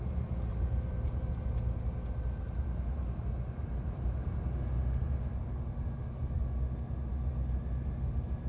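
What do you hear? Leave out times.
Inside a Volvo B9TL tri-axle double-decker bus under way.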